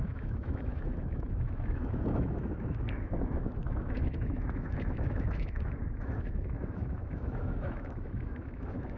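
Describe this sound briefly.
Wind rushing over an action camera's microphone as a mountain bike runs downhill, tyres rolling on wet dirt and gravel, with the bike rattling and knocking over bumps and roots.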